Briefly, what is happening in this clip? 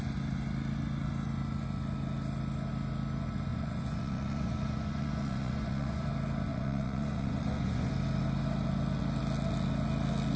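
Kawasaki engine of a Tracmow XROT80 remote-controlled tracked slope mower running steadily as it mows grass. It grows louder as the mower comes closer.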